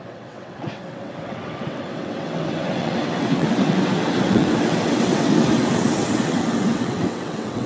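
A Pacer diesel multiple unit passing close by: its engine and wheels on the rails build to a peak about halfway, then fade as it goes away, with a few sharp knocks near the end.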